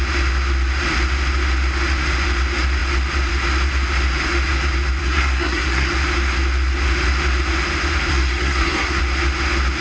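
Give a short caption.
Light propeller aircraft in level flight: the engine and propeller drone steadily, mixed with a steady rush of air over the outside-mounted camera.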